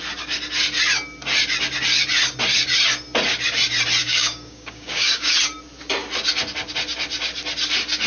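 Metal drywall scraper scraping dried joint compound off a wall patch in a run of short strokes with brief pauses between them, shaving the high spots flush with the wall.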